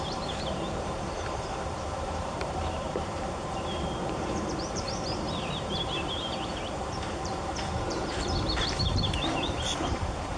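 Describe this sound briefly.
A songbird sings three short songs, each a quick series of notes falling in pitch; the first is the loudest. Under them runs a steady, even hum of outdoor background noise.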